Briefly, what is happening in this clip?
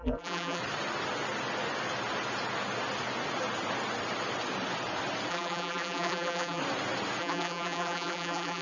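Heavy rain pouring down, a steady, even hiss that holds at one level throughout.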